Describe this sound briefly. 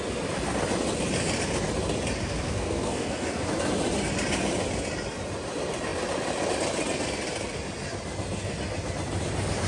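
Freight train passing close by.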